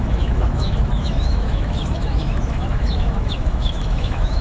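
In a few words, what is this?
birds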